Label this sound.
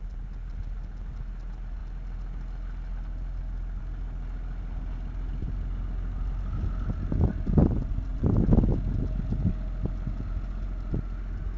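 truck engine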